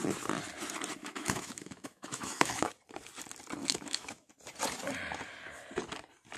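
Corrugated cardboard box being opened by hand: irregular rustling and scraping of the flaps, with sharp crackles and knocks as the box inside is lifted out.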